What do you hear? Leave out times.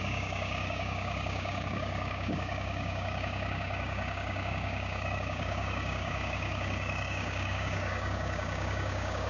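Tractor engine idling steadily with an even low chug.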